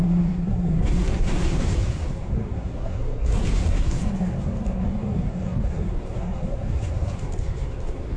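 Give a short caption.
Scania L94UB bus's nine-litre five-cylinder diesel and ZF automatic gearbox heard from inside the passenger saloon while under way: a steady low drone that drops away a few times and comes back. Now and then there are short knocks and rattles from the body.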